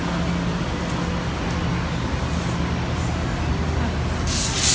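Steady low hum of restaurant kitchen equipment running, with one short hiss near the end.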